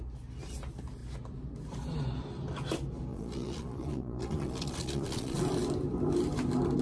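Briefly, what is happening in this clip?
Packaging being handled and opened.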